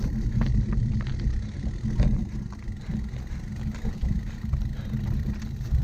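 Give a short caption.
Wind rumbling on the microphone as a cyclocross bike is ridden hard.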